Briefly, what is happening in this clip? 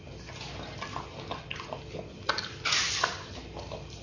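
Siberian husky eating watermelon out of the rind.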